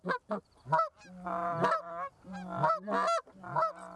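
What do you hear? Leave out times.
Goose honking and clucking, many short calls in rapid succession.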